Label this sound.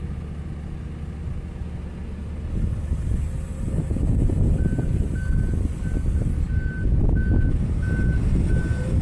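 telehandler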